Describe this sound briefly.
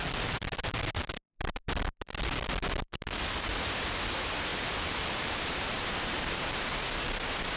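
Loud, steady static hiss of a blank video signal after the recording has ended.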